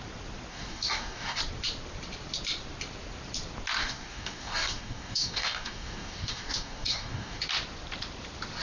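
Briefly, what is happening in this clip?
Fingerboard clacking on a desk and a small ledge: irregular sharp clicks as the board is popped, landed and slid.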